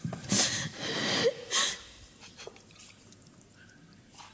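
A few short, heavy breaths close to a microphone in the first two seconds, then quiet.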